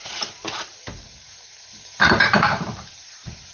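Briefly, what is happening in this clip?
A spoon and glass spice jars clinking and knocking.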